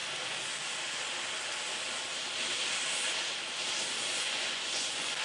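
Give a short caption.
Oxy-fuel cutting torch hissing as it cuts out old bolts in a pickup's bed.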